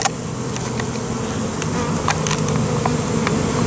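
A swarm of honeybees buzzing steadily close by, a low, even hum, with a few light clicks over it.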